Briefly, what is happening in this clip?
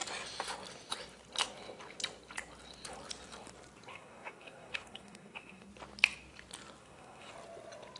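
Close-miked chewing of bakso meatballs, with wet smacking and many sharp mouth clicks.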